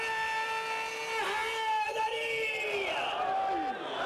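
A single amplified man's voice holds a long, high chanted note for about three seconds, breaking briefly twice, then slides down in pitch near the end.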